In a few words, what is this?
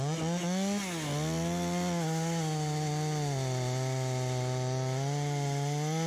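chainsaw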